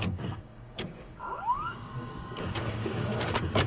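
Videocassette player mechanism starting playback: a few clicks and clunks, then a whirring tone rising in pitch about a second in, with more clicks near the end.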